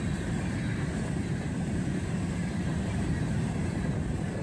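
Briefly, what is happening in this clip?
Freight train of autorack and hopper cars rolling past at close range: a steady rumble of steel wheels on rail, clickety-clack over the rail joints, and a steady high-pitched wheel squeal.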